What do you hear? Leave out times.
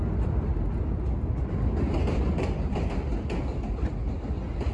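New York City subway train running along an elevated station platform close by: a loud, continuous rumble of steel wheels clattering over the rail joints.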